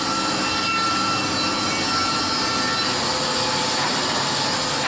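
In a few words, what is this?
sawmill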